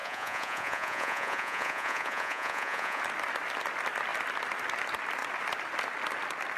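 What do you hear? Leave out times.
A large audience applauding, many hands clapping in a steady, even patter.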